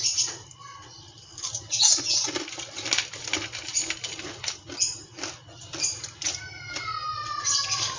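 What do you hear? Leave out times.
Crispy fried danggit (dried rabbitfish) crunching and crackling in many short, sharp bursts as the pieces are handled and bitten.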